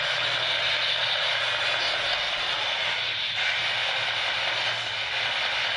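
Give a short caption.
Steady hiss of static, even and unbroken, with no distinct knocks or voices in it.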